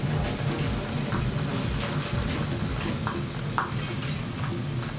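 Steady frying sizzle in a kitchen, with a few light knocks of drained boiled potato chunks tipped from a strainer into a stainless steel saucepan.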